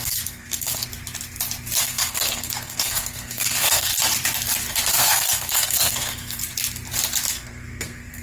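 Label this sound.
card pack wrapper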